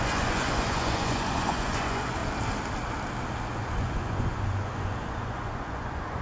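Street traffic: a steady rumble of passing cars, with a low engine hum swelling about four seconds in.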